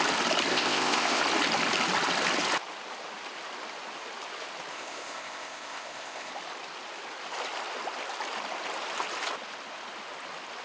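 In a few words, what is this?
stream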